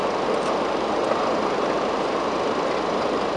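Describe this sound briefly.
Steady cockpit noise of a Boeing 737-500 in flight: an even rush of airflow and engine sound heard inside the flight deck.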